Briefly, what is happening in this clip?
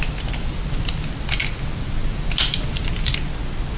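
Scattered small clicks, ticks and scrapes of a precision screwdriver and the plastic and metal casing of a Nokia N91 phone being handled while its tiny screws are worked.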